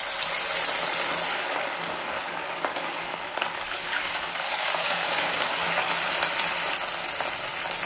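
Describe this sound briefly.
Batter-coated cauliflower florets sizzling as they deep-fry in hot oil.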